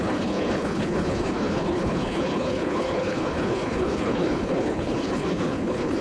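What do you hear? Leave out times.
Freight train cars rolling steadily past at close range, steel wheels clacking and ringing on the rails, with a few sharp clanks.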